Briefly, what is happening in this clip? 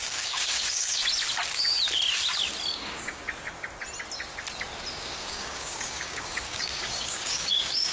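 Tomato sauce sizzling and bubbling in a cast-iron pot, with birds chirping and trilling around. A few knocks as the stuffed peppers are set into the pot.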